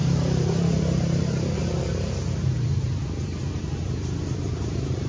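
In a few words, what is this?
motor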